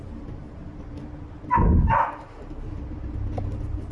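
A dog barks twice in quick succession, loudly, about two seconds in.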